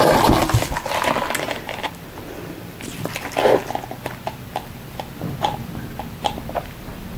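A plastic straw pushed down through the lid of a paper soft-drink cup, scraping and clicking for about the first second. Then quiet sipping of Coke through the straw, with small mouth clicks and swallows.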